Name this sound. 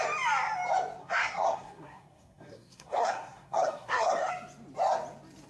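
dog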